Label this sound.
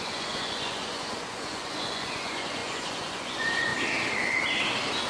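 bird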